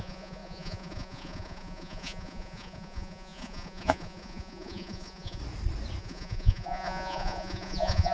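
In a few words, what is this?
chicken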